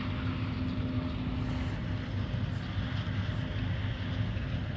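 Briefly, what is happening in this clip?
Machinery running steadily: a constant low hum with a steady higher tone above it, holding an even pitch and level.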